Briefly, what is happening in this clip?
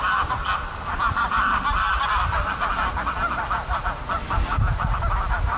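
A flock of water birds calling all at once.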